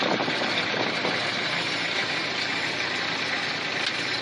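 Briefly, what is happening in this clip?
An old Land Rover's engine running steadily, heard from inside the cab.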